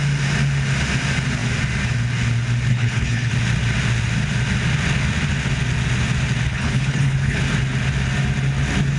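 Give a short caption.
Wolf Pitts Pro aerobatic biplane's piston engine and propeller running in flight with a steady deep drone, heard from a camera mounted outside on the wing with airflow rushing over it.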